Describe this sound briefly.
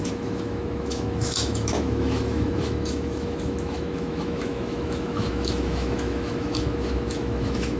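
Close-up eating sounds: chewing with wet mouth clicks, and fingers squishing rice and curry together on a steel plate, with sharp clicks throughout.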